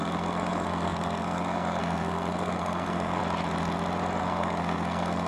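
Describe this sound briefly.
Allis-Chalmers WD45 diesel tractor's six-cylinder engine working as it pulls a rollover plow.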